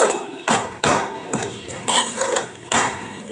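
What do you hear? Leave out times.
A slotted steel spoon scraping and clinking against a steel pan while stirring a wet masala, in two stretches of quick knocks. Between them is a steadier stretch of sizzling and bubbling from the masala in the pan.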